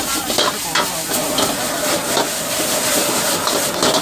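Rice vermicelli stir-frying in a steel wok over a gas flame: a steady sizzle, with the metal spatula scraping through the noodles and clanking against the wok about four times.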